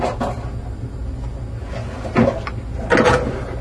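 A few short knocks and clicks from handling a mixer circuit board and its removed controls, clustered about a third of a second in and again near the end, over a low steady hum.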